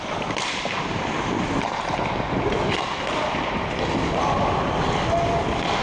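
Ice hockey skates scraping and carving on the ice, with several sharp clacks of sticks and puck.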